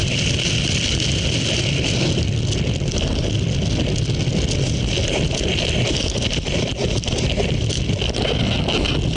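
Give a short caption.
Wind rushing over a body-mounted camera's microphone and a snowboard's base and edges sliding and carving on packed snow, a loud, steady rush.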